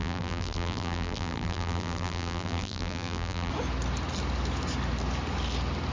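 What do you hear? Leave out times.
Chihuahua puppy moving about inside a soft mesh pet carrier: a few light clicks and scrapes over a steady low hum.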